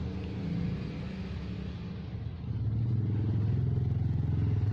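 A motor vehicle's engine running steadily. About two and a half seconds in, it drops to a lower, louder note.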